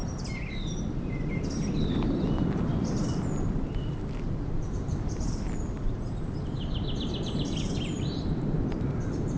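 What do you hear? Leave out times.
Small birds chirping in short scattered notes, with a rapid trill late on, over a steady low outdoor rumble.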